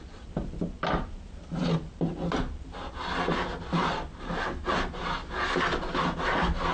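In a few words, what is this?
wood scraping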